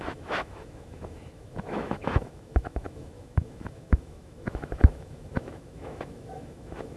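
Irregular taps and knocks of craft materials being handled, with a few short rustles; the knocks cluster in the middle, the loudest about four and a half seconds in.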